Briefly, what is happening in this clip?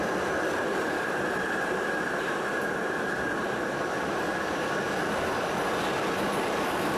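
R68 subway car running at speed through a tunnel, heard from inside the car: a loud, steady rumble and rattle of wheels on rail, with a steady high whine over it.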